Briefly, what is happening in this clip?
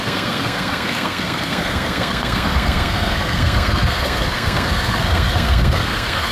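Backyard pond waterfall running: water splashing and trickling down stacked flagstone ledges into the pond, a steady rushing and gurgling, with some low rumbling now and then.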